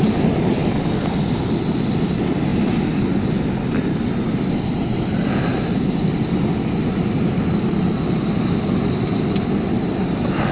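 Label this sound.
gas stove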